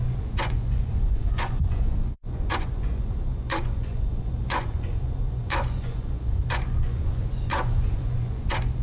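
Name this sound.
clock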